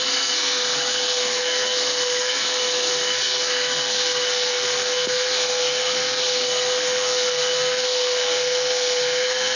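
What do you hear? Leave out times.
Vacuum cleaner running continuously with a steady whine over its suction hiss, the nozzle being run over a dog's coat.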